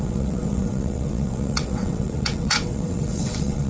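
A few light clicks and taps, the loudest just under three seconds in, from a small circuit board being handled and set down on a tabletop, over a faint steady room hum.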